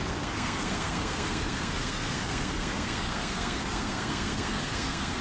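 Indoor swimming pool ambience: a steady, even wash of water noise from lap swimmers splashing, with no distinct strokes standing out.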